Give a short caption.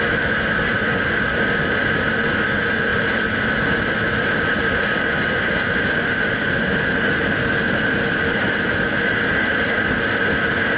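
Motorcycle running at a steady cruising speed, its engine note holding even, with the steady rush of wind and road noise over the microphone.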